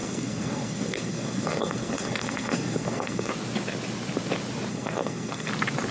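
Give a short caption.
Close-miked chewing of soft chocolate roll cake with cream filling: wet mouth smacks and irregular soft clicks as forkfuls are bitten and chewed.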